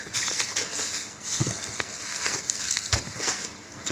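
Bubble wrap and cardboard packaging crinkling and rustling as they are handled, with two dull knocks.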